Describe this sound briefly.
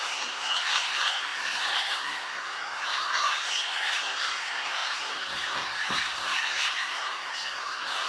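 A large flock of parrots calling all at once, many short overlapping calls merging into a dense, unbroken chatter.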